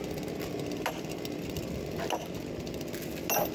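Heavy hammer blows on a log being split lengthwise into a post: four sharp, evenly spaced strikes about a second and a quarter apart.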